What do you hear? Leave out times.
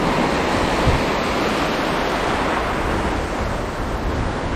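Heavy surf breaking on the shore, mixed with strong wind buffeting the microphone in an uneven low rumble.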